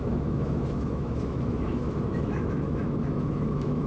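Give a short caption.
Stockholm commuter train running along the track, heard on board.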